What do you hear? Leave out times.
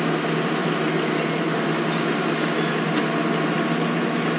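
Propane service truck's engine running steadily while its knuckle-boom crane hoists a propane tank.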